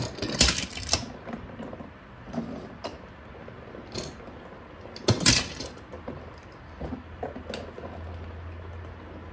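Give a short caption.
Die-cast metal toy cars rolling over a wooden tabletop and dropping one after another through a slotted rubber flap into a hole, clinking and clattering as they fall. About eight separate bursts of clatter.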